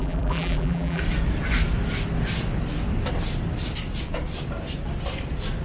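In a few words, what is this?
footsteps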